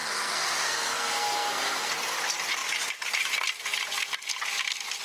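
Fendt 828 tractor pulling a Kverneland six-furrow plough and Packomat packer through the soil: a steady running noise, with crackling and clattering setting in about halfway.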